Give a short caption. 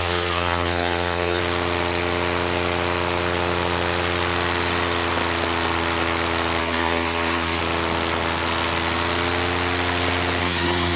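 Paramotor engine and propeller running in flight.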